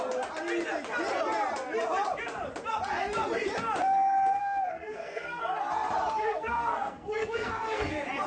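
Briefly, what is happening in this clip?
Spectators shouting and cheering over one another at a boxing sparring bout, with some long held yells.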